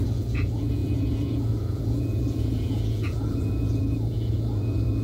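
Steady low background hum, with faint soft ticks about half a second in and again a little past three seconds.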